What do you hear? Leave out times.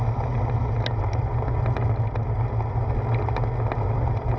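Steady wind rush and tyre rumble from a bicycle rolling along a paved path, picked up by a handlebar-mounted GoPro, with a few faint ticks from the bike.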